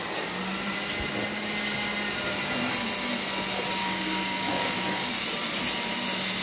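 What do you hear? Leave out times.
Steady machine noise.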